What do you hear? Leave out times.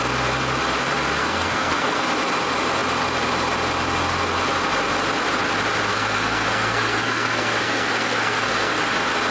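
Supercharged BMW M54 straight-six in an E46 325ti Compact running a fourth-gear power pull on a chassis dyno. The engine holds a steady note for the first part.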